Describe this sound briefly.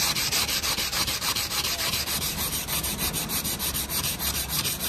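Hand wet-sanding of a steel knife blade: abrasive paper rubbed in quick back-and-forth strokes over the wet steel.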